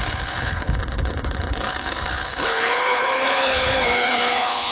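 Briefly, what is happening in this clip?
Small two-stroke engine of a gasoline-powered large-scale RC buggy revving hard on a full-throttle dune climb.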